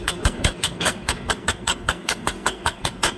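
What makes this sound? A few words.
tapping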